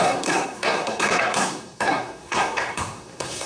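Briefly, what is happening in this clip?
Wooden Wing Chun dummy (mook jong) struck by hands and forearms in quick succession.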